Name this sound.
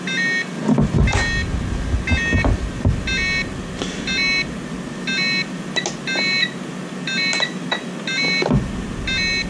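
transmitter beeper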